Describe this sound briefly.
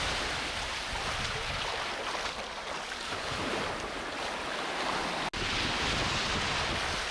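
Sea waves and surf with wind buffeting the microphone, a steady rushing noise.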